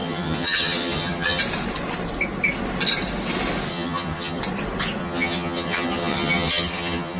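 Metal spoons scraping and clinking against ceramic plates as two people eat, with scattered sharp clicks.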